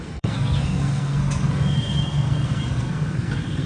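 Steady low hum of a running motor, after a sudden momentary dropout about half a second in.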